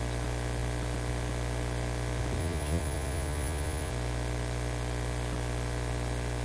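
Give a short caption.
Steady electrical hum with hiss, a low buzz with many evenly spaced overtones, picked up by the recording microphone.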